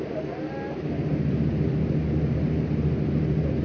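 Low steady rumble that grows louder about a second in, with faint distant voices.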